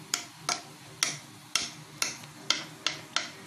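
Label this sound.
spoon stirring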